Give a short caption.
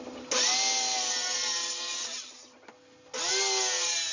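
A handheld circular saw cutting through a wooden board in two passes. Each time it starts suddenly with a high motor whine over the hiss of the blade in the wood.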